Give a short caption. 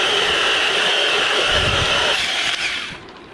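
Electric polisher with a lamb's wool pad running at low speed, buffing compound into boat gelcoat with a steady whine.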